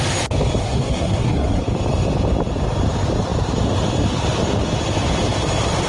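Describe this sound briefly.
Turboprop airliner engines running.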